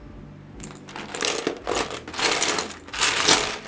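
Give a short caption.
Small plastic charms clattering against each other and a plastic storage bin as hands rummage through them.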